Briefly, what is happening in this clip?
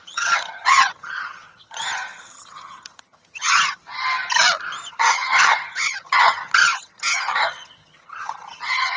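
Demoiselle cranes calling.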